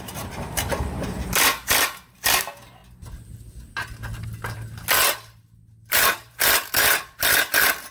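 Ryobi cordless impact driver hammering in several short bursts on a rusted muffler bolt. The bursts come twice near the start, then five or six in quick succession in the second half.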